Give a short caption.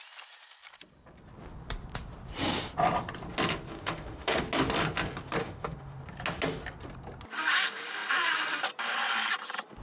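Hands working plastic corrugated wire loom and wiring into a van's rear door frame.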